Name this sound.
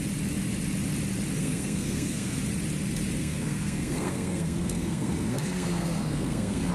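motorcycle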